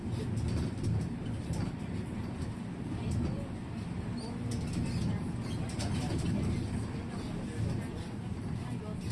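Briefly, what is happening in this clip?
Inside a city bus on the move: the engine runs steadily under road noise, with scattered rattles from the body and windows and voices of passengers talking in the background.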